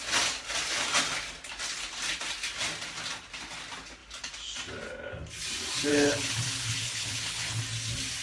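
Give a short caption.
Kitchen tap running into a sink as shelled peas are rinsed in a bowl.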